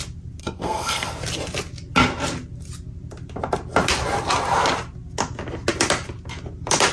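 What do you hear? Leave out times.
Paper envelopes and a plastic storage box handled on a tabletop: irregular rustles, taps and knocks.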